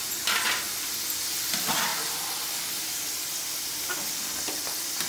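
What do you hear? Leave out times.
Potato fries sizzling in hot oil in a kadhai as they are lifted out, with a metal spatula clinking and scraping now and then.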